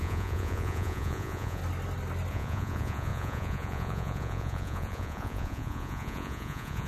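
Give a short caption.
Komatsu D20P bulldozer's diesel engine running steadily.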